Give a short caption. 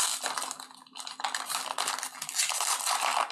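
Foil wrapper of a Bowman Draft jumbo baseball card pack crinkling and tearing as it is pulled open by hand.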